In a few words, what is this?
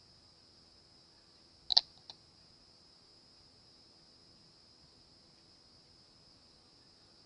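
room tone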